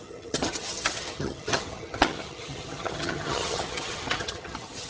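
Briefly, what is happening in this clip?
Steady low room hum.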